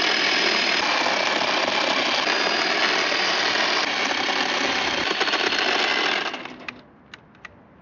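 Battery-powered tire grooving tool running steadily as it cuts a groove into a tire's rubber tread. It dies away about six seconds in as the battery goes flat, and a few light clicks follow.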